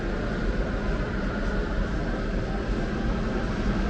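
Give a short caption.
Steady low rumbling street noise with no single clear event.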